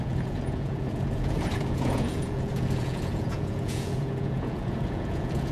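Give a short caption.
Engine and road noise heard from inside a moving bus: a steady low rumble.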